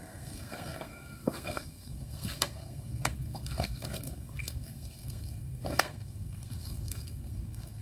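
A metal ladle stirring spinach in a steel pot of boiling water, with sharp clinks of the ladle against the pot over a steady low rumble.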